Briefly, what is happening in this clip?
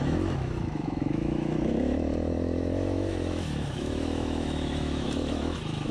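2019 KTM 350 EXC-F's single-cylinder four-stroke engine running under a rider on a slow trail, its pitch rising and falling several times with the throttle.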